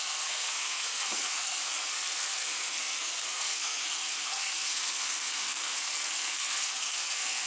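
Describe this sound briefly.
Sixteen battery-powered Thomas Trackmaster toy engines running at once on plastic track. Their small motors and wheels make a dense, steady whir.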